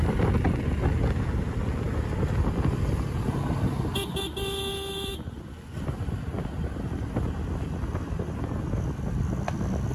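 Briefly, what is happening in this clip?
Motorcycle riding in city traffic: a steady engine rumble with wind on the microphone.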